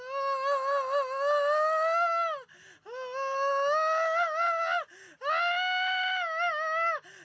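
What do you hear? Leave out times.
A man's wordless singing.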